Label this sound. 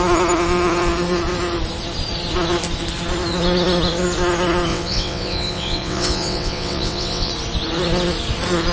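bee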